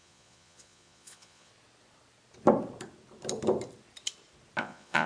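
Snap ring pliers and a steel snap ring being worked into the groove of a spool valve housing. After a couple of seconds of near silence, a run of sharp metal clicks and knocks begins.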